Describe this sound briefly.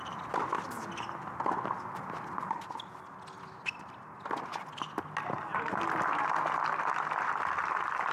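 Tennis ball struck by rackets and bouncing on a hard court, as a run of sharp separate hits.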